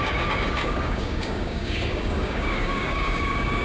U8 Hermannplatz - rotierende Werbung
21.10.2008 15:30: rotierende Werbeplakate im U-Bahnhof Hermannplatz.
advertisement posters rotating
Berlin, Deutschland